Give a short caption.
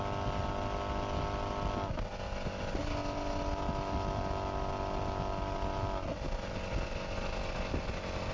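Maserati Quattroporte Sport GTS's 4.7-litre V8 running at speed, its note holding steady with a few brief shifts in pitch, a quick rise and fall in revs.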